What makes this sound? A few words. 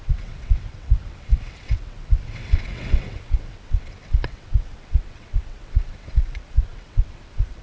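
thumping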